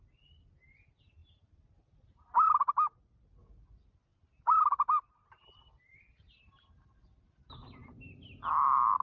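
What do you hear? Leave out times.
Zebra dove (perkutut) cooing: two short bursts of quick repeated coo notes.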